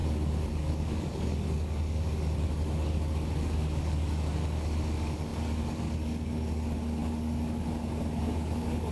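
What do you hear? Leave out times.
Cessna light airplane's piston engine and propeller droning steadily in flight, heard from inside the cabin as a loud, low, even hum.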